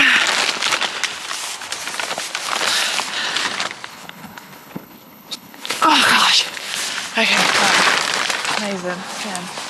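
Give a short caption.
Rustling of thin tent fabric and scraping of fibreglass tent poles as they are worked into the sleeves, broken by short high-pitched wordless exclamations of strain.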